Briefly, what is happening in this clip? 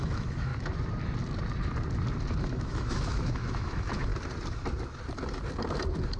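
Electric mountain bike ridden fast down a dirt forest trail: steady wind and tyre rumble with frequent rattles and knocks from bumps, and a faint motor whine that drifts up and down in pitch.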